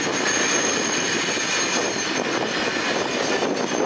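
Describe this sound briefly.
Rebuilt Corail passenger coaches rolling slowly over the station tracks, wheels running on the rails.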